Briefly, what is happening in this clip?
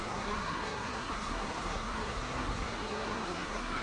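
Bus station traffic: a steady low rumble of idling and passing buses and cars.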